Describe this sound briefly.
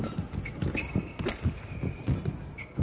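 Badminton rally: players' shoes thudding and squeaking on the court mat, with sharp pops of rackets striking the shuttlecock.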